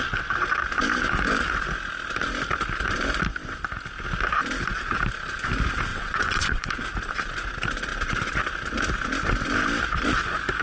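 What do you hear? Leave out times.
Dirt bike engine running under way, its pitch rising and falling as the throttle is worked, with frequent sharp knocks through the ride.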